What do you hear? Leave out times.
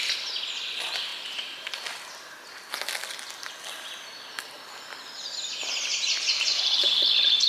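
A songbird singing.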